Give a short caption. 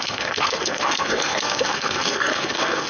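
Dogs in shallow river water: irregular small splashes and sharp clicks of water, with brief dog sounds.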